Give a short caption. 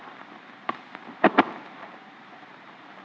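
Two fighting cocks scuffling in the pit.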